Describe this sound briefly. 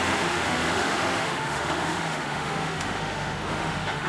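Kubota tractor's diesel engine running steadily under load as the tractor drives through deep mud.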